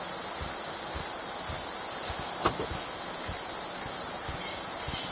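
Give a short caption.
Air hissing steadily out of the valve of a vinyl inflatable boat as it deflates.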